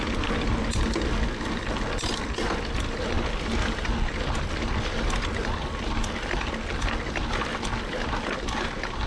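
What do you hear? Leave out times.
Mountain bike being ridden on a dirt trail, heard from a chest-mounted camera: a steady rolling rumble with scattered clicks and rattles from the bike.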